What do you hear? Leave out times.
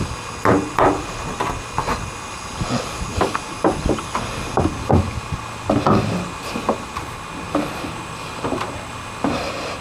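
Irregular footsteps and knocks on wooden deck boards, some louder than others, over a steady faint hiss.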